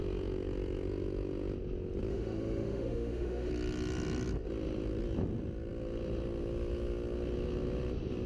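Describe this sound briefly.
Small off-road engine running steadily at a held speed, its pitch wavering only slightly.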